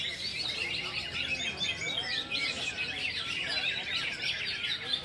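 Several green leafbirds (cucak ijo) singing at once in a dense, unbroken tangle of rapid chirps and whistles.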